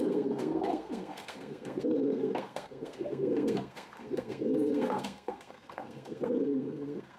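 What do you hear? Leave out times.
Domestic pigeons cooing in a squabble between two birds.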